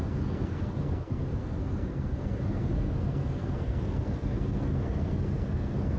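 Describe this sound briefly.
A ferry's engines humming steadily under way, with wind rushing over the microphone.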